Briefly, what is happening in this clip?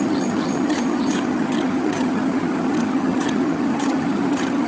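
Computer mouse being used: several short runs of fast scroll-wheel ticks and scattered button clicks, over a steady low hum from the recording setup.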